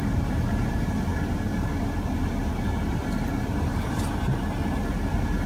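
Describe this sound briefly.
Road noise of a slowly moving car heard from inside the cabin, a steady low rumble.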